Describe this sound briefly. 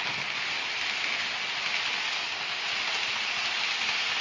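HO scale model train, pulled by a Life-Like 0-4-0 steam switcher, running along the layout's track with a steady rushing hiss.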